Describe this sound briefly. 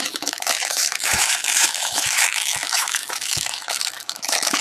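Trading card pack wrappers being torn open and crumpled by hand. There is a busy, continuous run of crinkling and rustling.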